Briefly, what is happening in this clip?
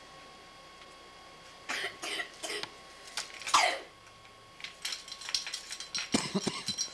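Indistinct children's voices and short exclamations in a room, with a cough, and scattered clicks and knocks from toys being handled.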